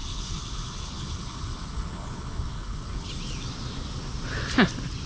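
Steady chirping of evening insects such as crickets over a low outdoor background hiss. Near the end comes a single short squeak that falls in pitch.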